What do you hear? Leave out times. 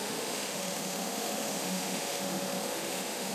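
Running cereal extrusion production line machinery: a loud, steady rushing noise with several even humming tones, unchanging throughout.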